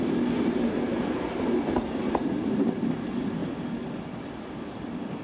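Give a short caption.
Train of stainless-steel Corail coaches rolling slowly past, hauled by a CP 1400-class diesel locomotive.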